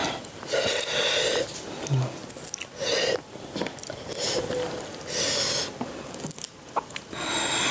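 Close-miked mouth sounds of eating raw stone banana with rujak sambal: four loud bursts of chewing and breathing noise, about two seconds apart.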